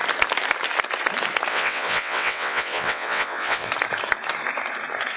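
Audience applauding: many hands clapping together in a dense, steady patter, in thanks at the close of a speech.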